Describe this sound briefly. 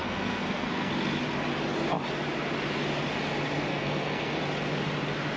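A semi truck's diesel engine idling steadily with a low hum, heard outside the cab.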